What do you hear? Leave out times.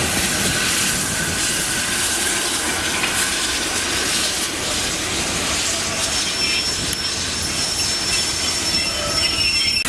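BR Standard Class 7 steam locomotive 70000 Britannia and its coaches moving slowly past along the platform. The sound is a steady mix of running gear and wheels on the rails, with faint wheel squeal and hissing steam.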